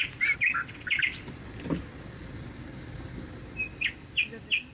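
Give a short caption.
Small birds chirping in quick, repeated short calls over a low, steady rumble.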